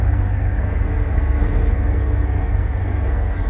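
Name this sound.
bulldozer engine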